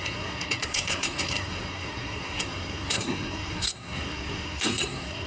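New ring and pinion gears in a Ford Super Duty's Sterling 10.5 rear differential, turned and rocked by hand during gear setup: metal teeth clicking, with a quick run of small ticks about half a second in and then a few sharper single clacks.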